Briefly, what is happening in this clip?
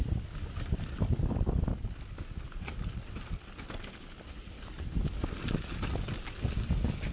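Mountain bike descending a rocky dirt trail: tyres rumbling over gravel and the bike rattling over bumps, with wind buffeting the microphone in uneven surges.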